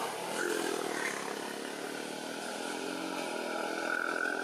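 A vehicle engine runs steadily in the background, with a higher whine growing louder near the end.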